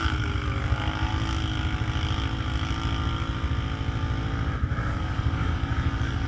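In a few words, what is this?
ATV engine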